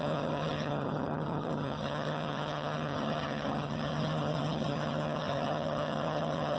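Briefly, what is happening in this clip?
Two-bladed light helicopter running close by as it hovers just above the ground, a steady engine note under the beat of the rotor.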